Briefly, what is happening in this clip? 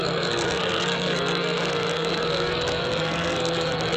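Quadrone X HD toy quadcopter's motors and propellers whirring, loud and close to the onboard camera's microphone.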